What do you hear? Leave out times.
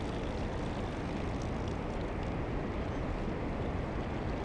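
Steady low noise of a fatbike being ridden over wet, water-covered beach sand, heard through a handlebar-mounted camera: wind on the microphone and the fat tyres on the wet surface.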